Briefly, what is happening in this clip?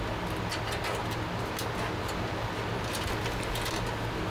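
Sleeved PC power cables being handled and tucked into the back of a steel computer case: scattered light clicks and taps.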